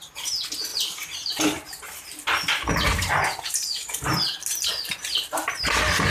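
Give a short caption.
Wet whole tilapia rubbed and handled in a plastic basin of water, with irregular splashing and squelching. Birds chirp over and over in the background.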